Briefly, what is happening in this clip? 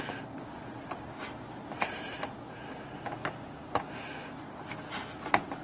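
Screwdriver starting a mounting screw into the carrier stepping motor of an IBM Wheelwriter 3 typewriter.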